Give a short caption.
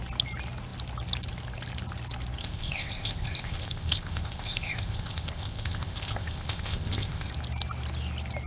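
Water from a small rock bubbler fountain splashing and trickling over stones into a shallow pebble-lined bird pond.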